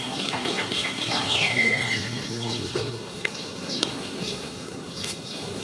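Small birds chirping: many short, high chirps, with one longer falling whistle about one and a half seconds in. A few faint clicks come later.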